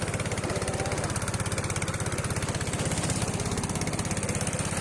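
Small fishing boat's engine running steadily with a fast, even chugging beat, over the hiss of wind and water.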